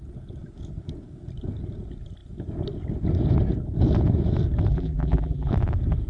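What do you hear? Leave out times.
Wind buffeting the microphone over choppy sea water.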